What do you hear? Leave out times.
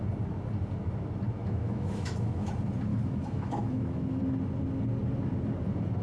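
Electric train running at speed, heard from inside the driver's cab: a steady low rumble with scattered sharp clicks and knocks.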